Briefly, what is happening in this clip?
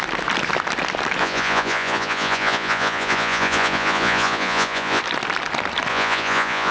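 A large crowd clapping steadily and continuously: farewell applause as a funeral cortege carries wreaths and a coffin past.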